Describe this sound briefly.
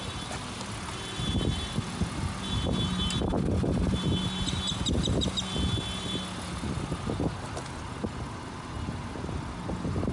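Honda Odyssey power sliding door opening.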